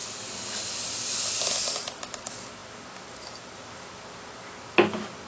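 Granulated sugar poured in a stream into a stainless steel bowl of egg whites, hissing for about two seconds. A single sharp knock a little after four and a half seconds in.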